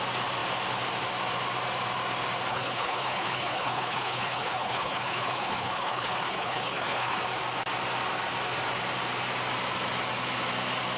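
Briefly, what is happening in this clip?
Cessna U206G's six-cylinder piston engine and propeller running steadily in flight, heard inside the cockpit as an even, loud drone.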